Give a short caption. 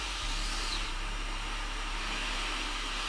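Electric heat gun running steadily on its highest setting, blowing hot air onto wiring-harness sleeving.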